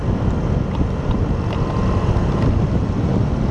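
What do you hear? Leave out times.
Motorcycle on the move: engine running steadily under heavy wind rush on the camera microphone.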